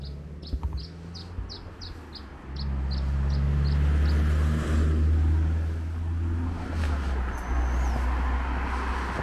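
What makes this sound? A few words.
engine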